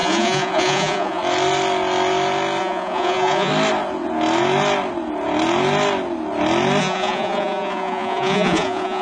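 Chevrolet Camaro doing a burnout: its engine revved up and down over and over while the rear tyres spin and squeal against the pavement, throwing off smoke.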